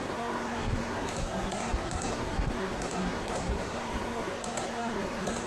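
Computer mouse clicking about a dozen times at an irregular pace, some clicks in quick pairs, over a faint steady background hiss.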